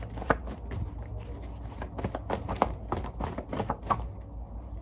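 Sheets of paper being leafed through and rustled by hand: a run of quick, irregular rustles and taps that thins out after about four seconds, over a steady low hum.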